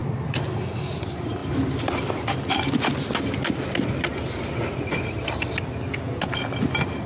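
A small flat metal blade chipping and scraping at a crumbly rock face, with sharp clinks of metal on rock and loose dirt and grit falling. The strikes come thick from about one and a half to four seconds in, then a few more near the end.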